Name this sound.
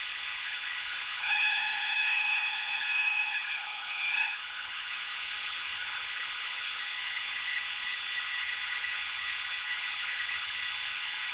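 model train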